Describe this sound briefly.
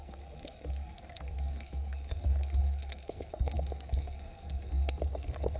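Muffled underwater sound from a speargun-mounted camera in its housing as the gun is swum over a reef: a low rumble of water moving past the housing that swells and fades irregularly, with scattered faint clicks.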